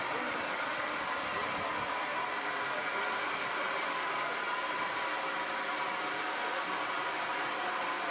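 Steady loud hiss of steam escaping from a 4-8-2 steam locomotive as it eases up to a passenger coach to couple on.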